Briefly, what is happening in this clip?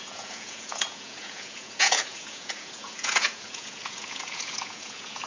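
Rice being washed and stirred in water in a metal bowl.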